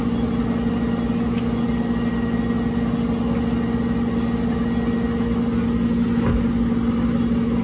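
Steady low mechanical hum with a constant pitch, with a faint knock about six and a half seconds in.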